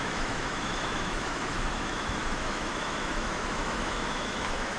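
Steady rush of a fast-flowing river, an even, unbroken noise of water running over rocks.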